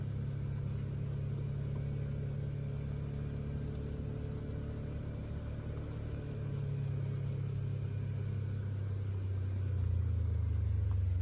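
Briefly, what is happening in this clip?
A vehicle engine running at low revs, its pitch shifting a little up and down.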